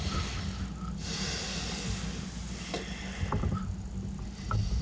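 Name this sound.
breathing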